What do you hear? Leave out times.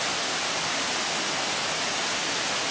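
Dudhsagar Falls pouring over rock: a loud, steady rush of falling water with no let-up.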